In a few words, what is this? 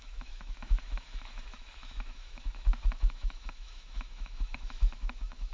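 boat hull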